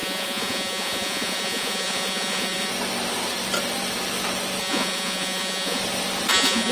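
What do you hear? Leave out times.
Hasselblad Flextight 949 scanner with its batch slide feeder changing slides: a steady mechanical hum.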